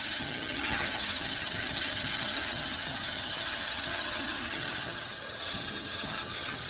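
Handheld electric whisk with a balloon-whisk attachment running steadily at speed in a stainless steel bowl, the wire whisk churning and scraping through cream. The cream is being whipped with sugar and is thickening toward stiff peaks.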